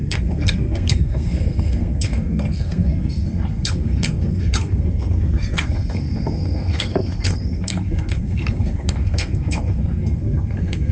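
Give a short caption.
Close-miked wet chewing and mouth clicks from eating rice and tomato stew by hand, many short sharp clicks scattered irregularly over a steady low hum.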